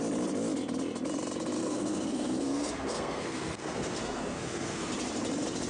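Supermoto racing motorcycle engine under hard running, its note rising and falling with the throttle, dropping briefly about two and a half seconds in and picking up again.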